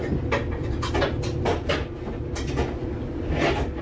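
Kitchen items being handled and set down, with cupboard knocks: a string of sharp clacks and knocks, over a steady low hum.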